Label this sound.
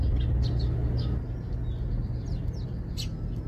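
sparrow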